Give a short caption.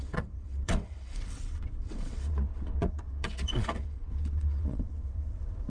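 Clicks and knocks of hands working the dashboard knobs and pulling out a small dash drawer in a 1967 Jeep Wagoneer, with the engine off.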